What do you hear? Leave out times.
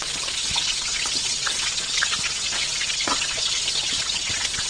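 French fries deep-frying in hot oil: a steady sizzle thick with small pops and crackles.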